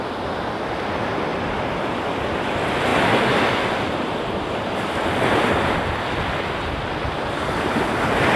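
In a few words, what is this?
ocean waves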